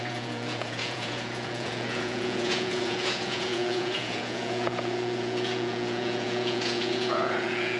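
Electric ceiling-mounted garage door opener running with a steady motor hum as it lowers the sectional garage door to close it, with a few light clicks along the way.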